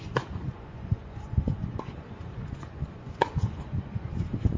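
A few sharp knocks of tennis balls on the courts, spaced a second or more apart, over a steady low rumble, with a brief high squeak near the end.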